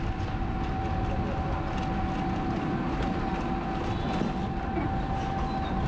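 A vehicle running along a paved road: a steady low rumble and road noise, with a constant high whine over it and a few light rattling clicks.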